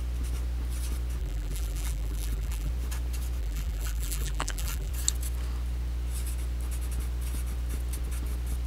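Felt-tip marker writing on paper in short, faint strokes, over a steady low hum.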